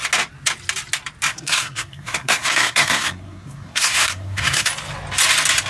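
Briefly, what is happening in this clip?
Small steel diesel injection pump parts clinking and clattering against each other and a metal parts tray.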